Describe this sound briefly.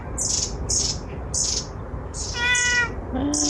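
A tabby mountain cat meowing in greeting.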